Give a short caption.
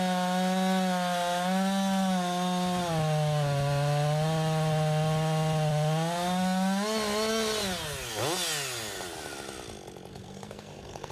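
Husqvarna 560 XP 60 cc two-stroke chainsaw with an 18-inch bar cutting into a large beech trunk at full throttle, its engine pitch dipping and recovering under the load of the cut.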